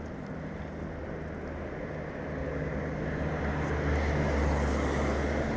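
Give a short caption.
A motor vehicle's engine hum growing steadily louder over a steady hiss of wet-road and wind noise.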